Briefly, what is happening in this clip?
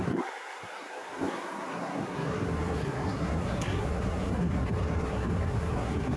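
Wind buffeting a phone microphone.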